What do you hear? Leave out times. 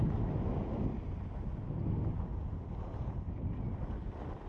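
Wind buffeting an action camera's microphone as a skier runs down a groomed piste, with a rushing hiss of skis on packed snow.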